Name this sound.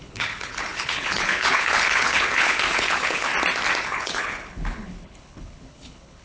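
applause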